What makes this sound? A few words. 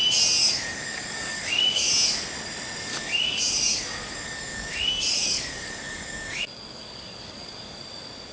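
animal call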